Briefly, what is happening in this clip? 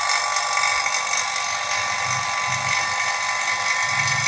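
Electric rotary-vane vacuum pump running steadily, pulling a vacuum on an air conditioner's copper refrigerant lines through a manifold gauge set to evacuate them before the refrigerant is recharged.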